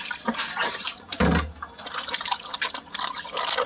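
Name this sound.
water splashing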